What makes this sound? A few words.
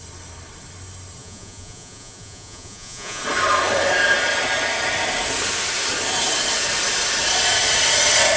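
cutting torch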